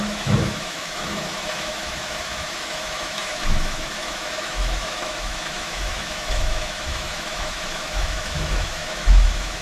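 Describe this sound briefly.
Steady hiss from a pot heating on an electric hot plate, with a few soft knocks scattered through it.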